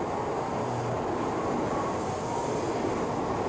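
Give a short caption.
Shinkansen train at a station platform, giving a loud, steady rushing noise without a break.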